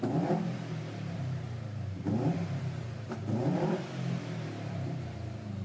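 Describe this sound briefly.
2011 Subaru Impreza WRX STI's 2.5-litre turbocharged flat-four heard at the tailpipes of a Milltek turbo-back exhaust.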